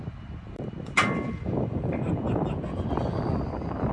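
A golf club striking a ball about a second in: one sharp crack with a short metallic ring.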